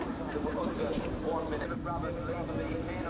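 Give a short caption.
Indistinct voices talking over a steady low hum.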